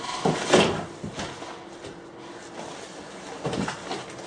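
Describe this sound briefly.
Irregular thumps and knocks of hands, knees and feet on wooden deck boards as a person drops to lie on their back and gets back up, over and over.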